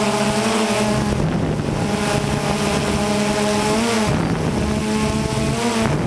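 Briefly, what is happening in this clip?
Motors and propellers of the camera-carrying aircraft running steadily, with wind rushing over the microphone.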